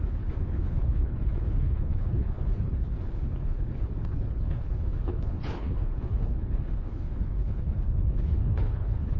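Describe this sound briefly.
Rolling rumble of a 2004 Cannondale F400 mountain bike riding along a canal towpath: steady tyre noise and wind on the bike-mounted camera's microphone, with a few brief sharp clicks or chirps over it.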